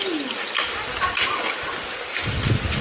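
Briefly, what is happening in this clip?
A hatchet chopping into a root or dead branch in the ground: four sharp, irregular strikes with lighter knocks between, the last one the loudest.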